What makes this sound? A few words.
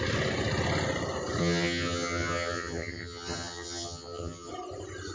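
engine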